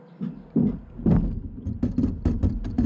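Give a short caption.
Steady hum of a Torqeedo electric kayak outboard running, with water noise under the hull.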